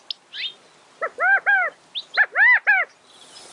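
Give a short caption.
California quail calling: loud, arching notes in short groups of two to four, over rapid high chirps and trills of small songbirds.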